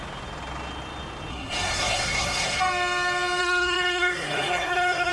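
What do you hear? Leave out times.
Several tractor horns sounding together in long, held blasts over a low rumble.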